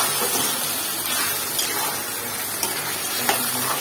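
Spice paste frying in a kadai over a high flame, with a steady sizzle, stirred with a spatula that scrapes faintly a few times. This is the masala being fried down (koshano) to cook out its raw taste.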